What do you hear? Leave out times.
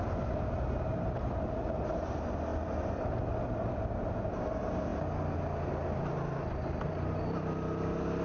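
Yamaha XSR700's 689 cc parallel-twin engine and exhaust under way, heard from a mic in the rider's back pocket. The revs climb and fall back several times as the bike accelerates and shifts gears.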